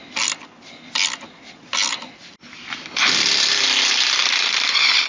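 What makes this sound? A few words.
ratchet wrench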